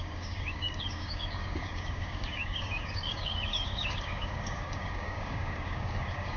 Ellend, Magyarország - Waterdrops from willows with cars passing
listening to waterdrops falling from willow trees in the morning, while two cars are passing by.